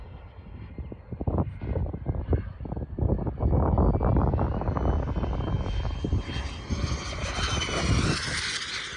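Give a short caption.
Kingtech K-102G4 jet turbine of an RC model jet whining in flight as it passes overhead.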